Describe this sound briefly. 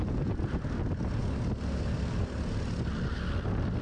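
Go-kart's single-cylinder engine running hard, heard from on board, its pitch rising and falling as the kart speeds up on the straights and slows for the corners.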